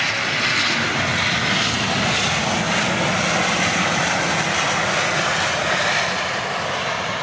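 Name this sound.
jet engine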